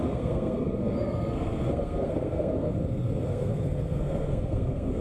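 Bajaj Pulsar NS200 motorcycle being ridden at a steady pace: a constant low rumble of wind on the microphone mixed with the single-cylinder engine running.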